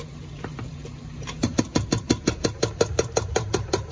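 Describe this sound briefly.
Minced garlic being knocked out of a glass jar into a pot with a spoon.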